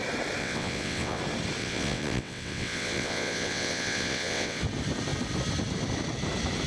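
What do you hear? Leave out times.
Zip line trolley running down the steel cable.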